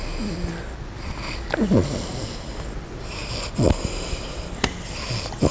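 Two-month-old American Staffordshire Terrier puppy asleep and dreaming: soft breathing through the nose, a short falling sound about one and a half seconds in, and a few sharp mouth clicks as it makes chewing motions in its sleep.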